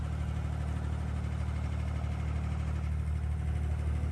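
Diesel engine of an abra water taxi running steadily under way, a loud low drone with a slight even throb.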